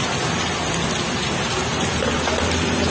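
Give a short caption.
Steady, even hiss like rain.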